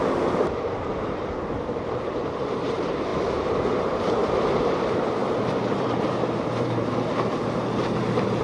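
Outboard-powered boats running fast through choppy water: engine noise mixed with the rush of spray off the hull and wind on the microphone. A low, steady engine hum comes in about five seconds in as a center-console boat passes.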